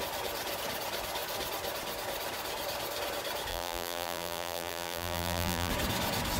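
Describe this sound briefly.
Micro-mesh sanding pad rubbed back and forth over an acrylic pen blank.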